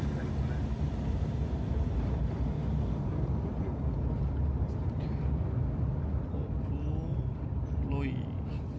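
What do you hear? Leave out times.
Steady low rumble of a car travelling on a paved road: engine and tyre noise.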